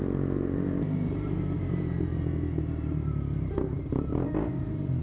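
KTM 125 Duke's single-cylinder four-stroke engine running through an aftermarket Akrapovic exhaust as the bike rides along. There is a brief dip in the sound right at the start, and the engine note wavers quickly about three and a half to four and a half seconds in.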